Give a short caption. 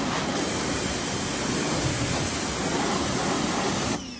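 Pressure washer jet spraying a motorcycle's rear wheel and exhaust, a loud steady hiss of water under pressure.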